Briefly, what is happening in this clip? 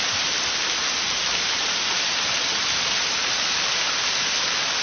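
Steady hiss of a shallow creek running over rocks.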